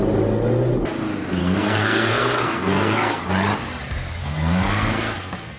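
Toyota off-road 4x4's engine revving hard under load through a muddy trial course, its pitch rising in repeated surges about three times as the throttle is worked.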